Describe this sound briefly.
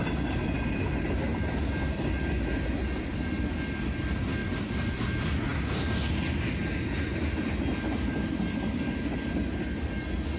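Freight cars of a CN manifest train rolling past at a grade crossing.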